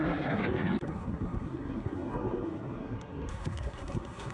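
Fighter jet engine roar, loudest in the first second, then dropping to a lower rumble for the rest.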